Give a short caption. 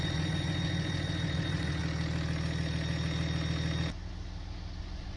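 6.7-litre Cummins turbo-diesel idling with the exhaust brake switched on, a faint thin high squeal over the steady engine note. The squeal is the fault being chased, one that shows up when the exhaust brake is activated.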